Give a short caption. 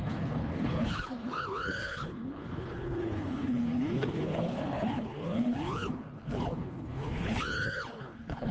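FPV freestyle quadcopter's brushless motors and propellers whining, the pitch sweeping sharply up and down again and again as the throttle is punched and chopped through flips and rolls.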